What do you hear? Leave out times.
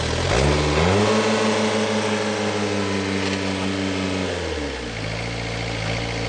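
Tractor's diesel engine running steadily.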